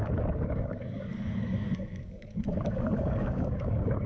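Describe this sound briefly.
Scuba diver's regulator breathing, heard underwater.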